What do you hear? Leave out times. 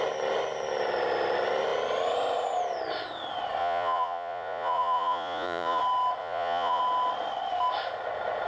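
Simulated Volvo FH16 750 truck engine played by an RC engine-sound module through a small speaker: the engine revs up and down several times.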